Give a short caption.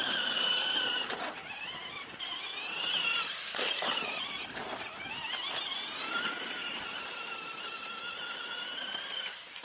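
Lunch Box radio-controlled truck driving on tarmac: its electric motor and gears whine, rising and falling in pitch with the throttle, over the rumble of its tyres.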